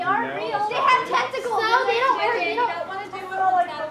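Speech only: several voices, children among them, talking and calling out over one another.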